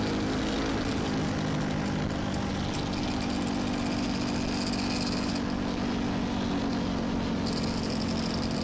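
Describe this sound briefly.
Dirt bike engine running steadily while riding, heard close up from the bike, its pitch drifting slowly up and down with the throttle, over a constant rush of wind and road noise.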